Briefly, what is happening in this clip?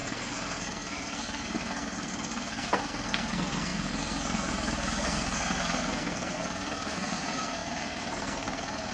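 Dump truck's diesel engine running steadily at low revs while the truck manoeuvres.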